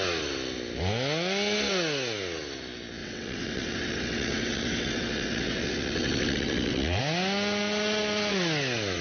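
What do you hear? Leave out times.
Stihl MS250 two-stroke chainsaw running, revved up to full throttle and back down several times while cutting brush, and idling between revs.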